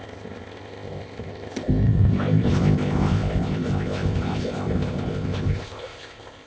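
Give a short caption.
Kuppet portable twin-tub washing machine agitating on its rinse cycle: water and clothes slosh quietly.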